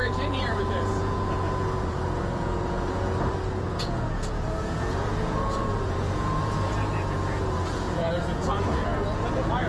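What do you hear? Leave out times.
Sherp amphibious ATV's diesel engine running continuously, its engine note rising and falling slightly as the speed changes.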